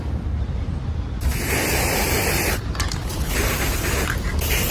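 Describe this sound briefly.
Hand filing on a small homemade Beyblade part: rough, repeated rasping strokes in several short stretches that change abruptly.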